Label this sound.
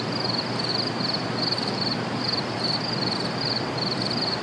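cricket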